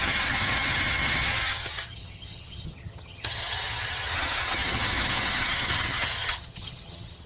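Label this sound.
pole saw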